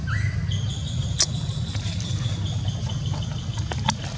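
A low, steady engine hum, with a thin, high, steady whine from about a second in until near the end, and a few sharp clicks, one louder than the rest.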